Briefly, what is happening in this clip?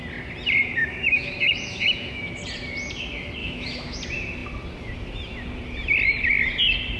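Birds singing.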